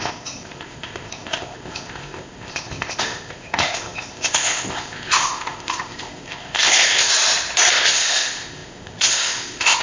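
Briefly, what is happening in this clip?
Chinese Type 56 SKS carbine being handled and put back together: repeated sharp metallic clicks and clacks of its steel action parts.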